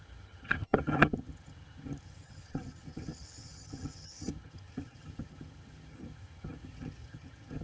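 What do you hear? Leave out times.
Irregular knocks and clunks on a plastic kayak hull.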